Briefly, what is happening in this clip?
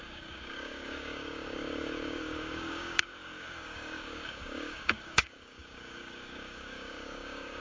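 Beta 350 enduro motorcycle's single-cylinder four-stroke engine revving up and down, heard from the rider's helmet on a rough dirt trail.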